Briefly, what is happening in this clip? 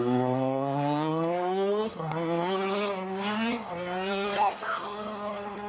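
Citroën DS3 WRC rally car's turbocharged 1.6-litre four-cylinder engine revving hard.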